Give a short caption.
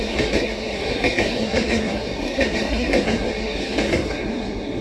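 An Indian express train running through the station at speed, its wheels clattering loudly on the rails.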